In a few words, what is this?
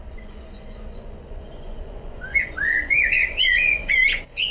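blackbird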